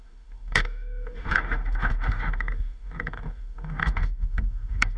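Footsteps on pine needles and gear rustling as a paintball player moves on foot, in uneven bursts, with a low rumble of handling on the camera. Two sharp cracks stand out, about a second in and near the end.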